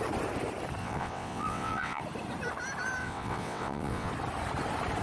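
Surf washing onto a sandy beach, with wind on the microphone. A couple of brief high-pitched children's cries come about two to three seconds in.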